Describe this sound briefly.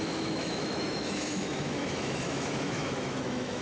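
Double-deck electric commuter train running past close below, a steady loud rolling rumble of its wheels on the rails and points, with clattering and faint high wheel-squeal tones now and then.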